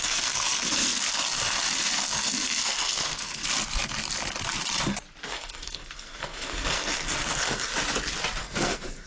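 Dry crunching and crackling, dense and loud for about five and a half seconds, then dropping suddenly to quieter, scattered crackles.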